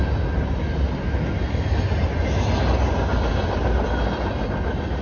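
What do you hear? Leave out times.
Freight cars of a Canadian Pacific manifest train rolling slowly past a grade crossing: a steady, loud rumble and clatter of steel wheels on the rails.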